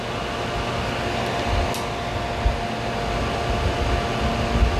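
Hair dryer running steadily: a constant blowing hum with a faint steady tone in it.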